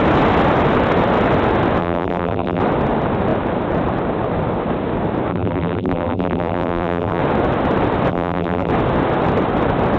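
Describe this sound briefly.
Rushing airflow over the onboard camera of an electric RC powered glider, gliding with its motor off and its propeller folded; the noise swells and eases slowly.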